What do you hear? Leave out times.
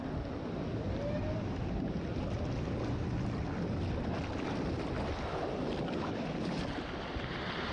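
Rushing, churning water of a breaking wave-pool wave around a surfboard as it is ridden, with wind buffeting the camera microphone. A steady, loud, noisy rush.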